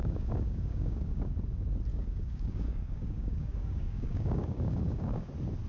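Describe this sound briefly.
Wind buffeting the microphone as a loud, steady low rumble, with sea waves washing against the rocks underneath.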